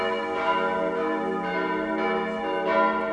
berlin, nansen/pflügerstr. - sunday evening churchbells
sunday evening churchbells from nearby reuterplatz
Berlin, Germany